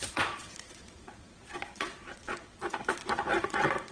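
Kittens scuffling on a plush cat bed: irregular scratches and soft taps of paws and claws on fabric, with a sharp one just after the start and a busy flurry near the end.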